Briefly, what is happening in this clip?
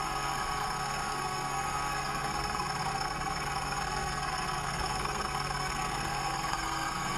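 Align T-Rex 550E electric RC helicopter heard through its onboard camera: a steady mechanical whine from the motor and drivetrain over a hum and noise from the rotors. The pitch dips slightly a few times.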